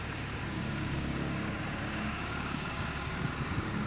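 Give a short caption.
Porsche 944's inline-four engine idling steadily, with a slight rumble in the exhaust that the seller puts down to a loose exhaust hanger.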